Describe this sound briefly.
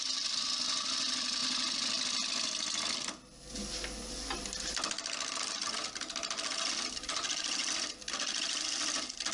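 A wood lathe spinning a green (wet) cherry-wood bowl blank while a turning gouge cuts its outside, giving a loud, continuous shearing and scraping noise.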